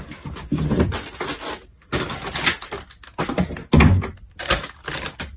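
Plastic packaging rustling and crinkling as it is handled, in irregular bursts with short pauses and a sharper knock about three and a half seconds in.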